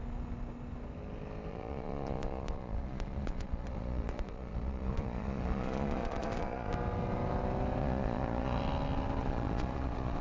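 Sport motorcycle engine under way, pulling up through the revs with a pitch that climbs over several seconds and then holds steady, under a heavy low wind rumble on the microphone. Scattered sharp crackles from the microphone in the first half.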